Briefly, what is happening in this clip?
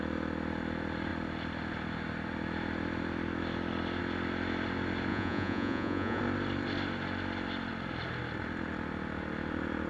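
Small trail motorcycle's engine running while riding a gravel track, its pitch rising and falling with the throttle.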